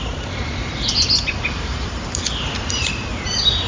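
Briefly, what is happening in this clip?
Songbirds chirping faintly.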